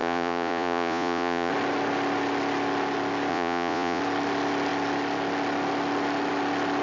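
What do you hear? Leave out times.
Jet boat's engine running steadily at speed, holding an even pitch, over a constant rush of wind and water.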